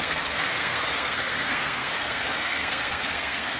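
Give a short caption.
Lionel O-27 Alco diesel model train running on tubular three-rail track.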